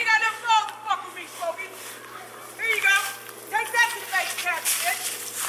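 People talking, indistinct voices, over a steady low hum.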